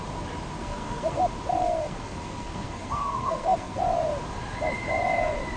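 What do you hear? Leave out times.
Spotted dove cooing.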